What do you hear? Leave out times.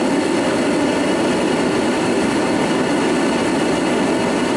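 Homemade tube-type propane burner running at full gas, a loud steady roar of burning gas. It is a first test firing, not yet tuned: the cone and the orifice position still need tweaking.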